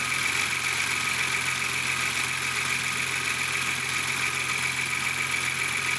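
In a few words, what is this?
car engine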